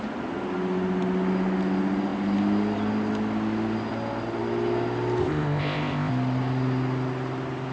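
Union Pacific diesel locomotives leading a double-stack intermodal train toward the listener: engines running with a steady low drone and several overlapping tones that drift slowly in pitch, getting louder at the start.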